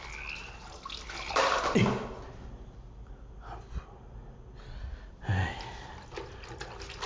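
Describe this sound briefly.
Hands sloshing and splashing water in a plastic basin.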